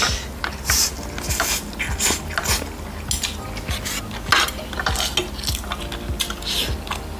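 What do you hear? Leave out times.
Metal fork and spoon clinking and scraping against a soup bowl and a plastic takeaway container during a meal of noodles, in short, irregular strokes.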